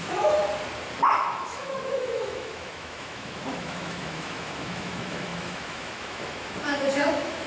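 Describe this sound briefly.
A small dog barking in short, sharp barks.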